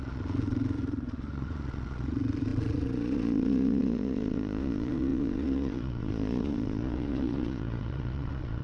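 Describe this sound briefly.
KTM 500 EXC single-cylinder four-stroke dirt bike engine under way, its revs rising and falling repeatedly with the throttle and gear changes.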